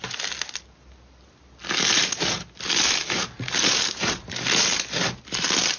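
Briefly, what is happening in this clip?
White foam-bead slime (floam) squeezed and kneaded by hand, crunching and crackling in dense bursts.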